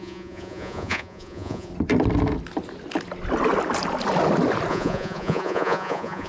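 Water splashing and sloshing around plastic fishing kayaks, loudest between about three and four and a half seconds in, over a steady low hum.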